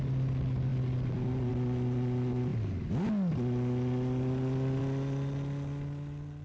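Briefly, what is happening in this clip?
Turbocharged Suzuki Hayabusa's inline-four engine pulling hard under way, heard from the rider's seat with heavy wind noise.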